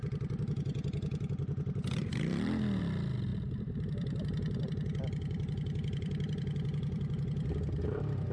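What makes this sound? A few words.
motorcycle engine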